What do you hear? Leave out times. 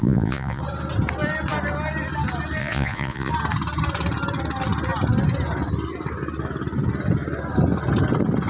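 A boat's engine running steadily at low revs, a continuous low drone, with voices talking over it.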